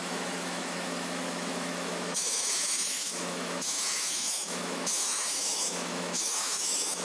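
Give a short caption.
Gravity-feed airbrush spraying paint in short bursts of hiss, cutting on and off about a dozen times as the trigger is pressed and released.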